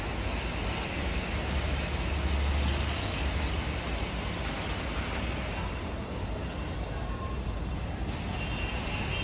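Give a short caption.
City traffic noise: a steady low rumble.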